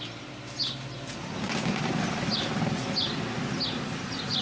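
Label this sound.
air blower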